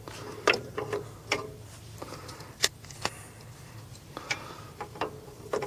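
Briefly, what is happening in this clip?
Scattered light clicks and metal taps of hand tools being handled while working on a tractor's oil filter.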